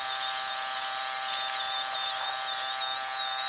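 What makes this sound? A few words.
electric motor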